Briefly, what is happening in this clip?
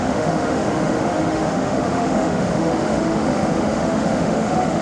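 Montreal metro train running at speed, heard from inside the car: a steady rumble of its rubber tyres on the track with the hum of its Jeumont traction equipment held on faint, even tones throughout.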